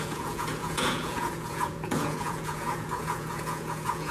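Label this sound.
spoon stirring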